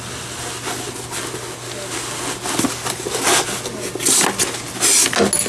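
Green leather lace being pulled through the lace holes of a Rawlings Pro Preferred baseball glove's finger tips during relacing: a few short rasping pulls of lace on leather, mostly in the second half.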